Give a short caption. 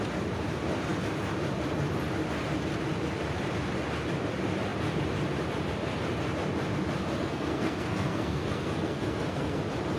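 Passenger train running at speed across a steel truss bridge, heard at an open doorway: a steady rumble and clatter of wheels on the rails, with rushing air.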